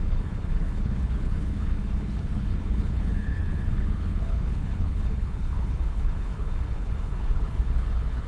cologne, mediapark, brücke
On the bridge that leads over a small artificial lake on a late afternoon. Some mellow wind and some passengers.
soundmap nrw - social ambiences - sound in public spaces - in & outdoor nearfield recordings
mediapark, bridge, September 2008